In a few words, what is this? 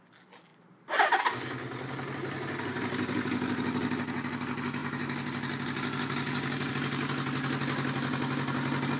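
motorcycle engine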